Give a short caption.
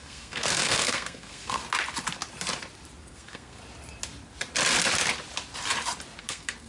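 Zip-top plastic bag and paper towel crinkling and rustling in several short, irregular bursts, with quiet pauses between, as raw chicken drumsticks are patted dry and dropped into the bag.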